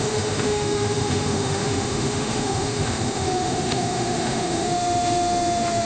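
Small DC motor running with a steady whine that slowly falls in pitch as its supply voltage is turned down and the motor slows.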